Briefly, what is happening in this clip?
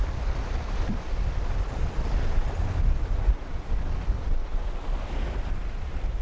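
Steady wind buffeting the microphone, with waves washing and splashing against the rocks of a jetty underneath.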